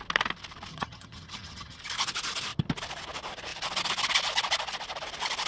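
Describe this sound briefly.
Scrubbing a soapy aluminium truck wheel by hand with a brush and sponge: bristles scratching against the metal rim in irregular strokes.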